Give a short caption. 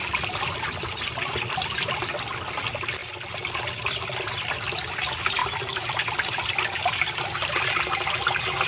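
Water trickling and splashing steadily into a small garden fish pond.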